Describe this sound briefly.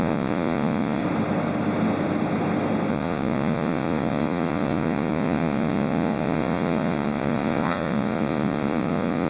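Tractor engine running steadily, driving the hydraulics of a KESLA 203 T timber loader crane as it slews and folds in, with three brief sharp knocks from the crane along the way.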